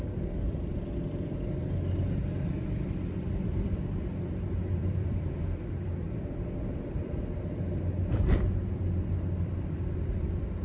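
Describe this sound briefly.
A car driving along a city street: steady low engine and tyre noise, with three short knocks spread through it.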